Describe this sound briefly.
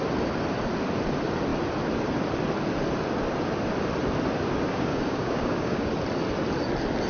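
Steady roar of rushing river water pouring out below a dam, unchanging throughout.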